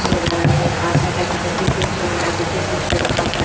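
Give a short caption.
Computer keyboard keystrokes.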